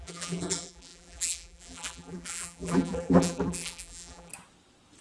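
Irregular short metallic clicks and scrapes from a utility knife being worked around a stuck piston ring on a chainsaw piston, trimming and prying to free the ring. The clicks cluster most thickly about two and a half to three and a half seconds in and stop about four and a half seconds in.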